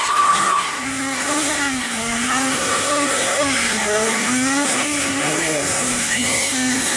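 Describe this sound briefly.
BMW 3 Series coupe doing a burnout.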